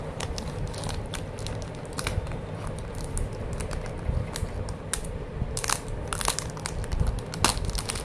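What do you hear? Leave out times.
Clear plastic shrink-wrap crinkling as hands peel it off a cardboard gift box, in many short, irregular crackles.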